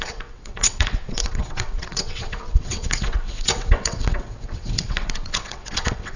Sound effects > Objects / House appliances
My hand playing with the keys at the door of the house